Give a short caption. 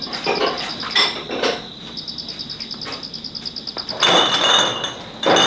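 Scattered knocks and clatter of crockery and plastic crates being cleared away and stacked, with a few louder scraping bursts. Behind it, insects chirp in short, evenly pulsed trills.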